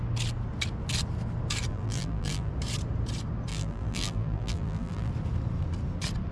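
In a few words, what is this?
trowel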